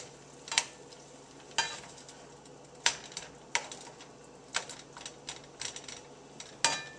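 Chops frying in a pan, sizzling steadily, with sharp irregular clinks of a utensil against the pan as they are turned over, the meat close to burning.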